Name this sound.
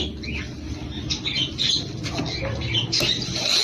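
electric drill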